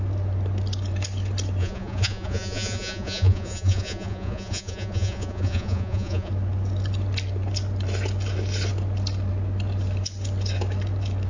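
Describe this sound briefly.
Close-miked eating of braised fish: wet chewing and mouth sounds, with chopsticks clicking and scraping against the platter and a plastic cup. Short sharp clicks are scattered throughout over a steady low hum.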